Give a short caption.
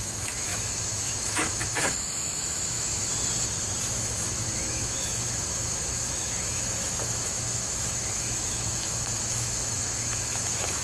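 Steady high-pitched insect chorus, broken by a few short sharp snaps and knocks as sticks are handled.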